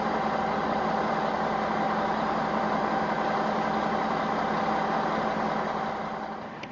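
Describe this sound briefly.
Double-deck electric multiple unit running out of the station.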